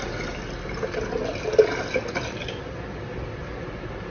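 Lemonade being poured: a faint trickle of liquid, with a small knock a little under two seconds in.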